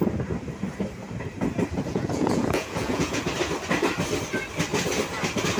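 A passenger train coach running on the rails, heard from inside the carriage: a steady rumble of wheels on track with dense, irregular rattling and clatter.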